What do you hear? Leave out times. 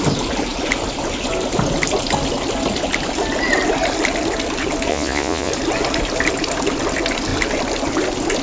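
Water trickling and pouring steadily.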